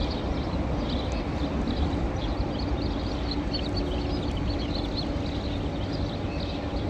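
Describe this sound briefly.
Gulls calling from their nesting building: many short, high calls repeat over a steady low hum and rumble.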